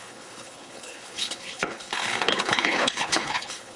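A glass jar being set down and shuffled into place under a juicer's stainless steel grinder outlet. There is a sharp clink a little under two seconds in, then a couple of seconds of knocking and scraping, glass against metal and countertop.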